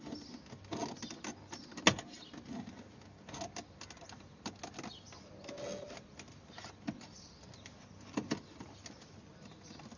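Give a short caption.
Irregular plastic clicks, taps and scrapes of a trim tool working around the shifter surround trim of a 2011 Toyota RAV4's center console, prying the panel loose.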